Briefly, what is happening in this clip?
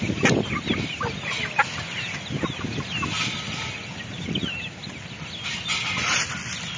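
A flock of Indonesian village chickens (ayam kampung), hens, a rooster and chicks, clucking and calling while they feed, with many short clicks of beaks pecking at a wooden feed trough.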